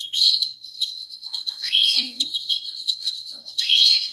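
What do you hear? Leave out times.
Canaries calling.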